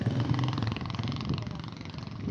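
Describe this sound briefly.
A small motor vehicle's engine running steadily while on the move, with road noise, heard from on board.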